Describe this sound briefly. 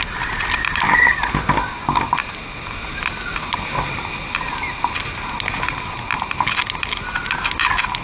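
Wind buffeting a GoPro carried aloft on a small kite, with irregular rattling and flapping clicks from the kite rig.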